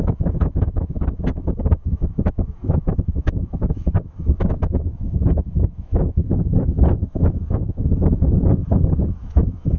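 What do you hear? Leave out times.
Wind buffeting the microphone from a moving vehicle: a loud, low rumble broken by irregular thumps.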